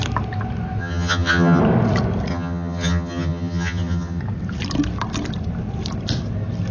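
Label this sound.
slime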